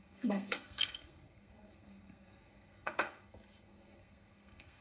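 Metal spoon clinking against steel cookware with a ringing tone: about three quick clinks half a second to a second in, then two more about three seconds in.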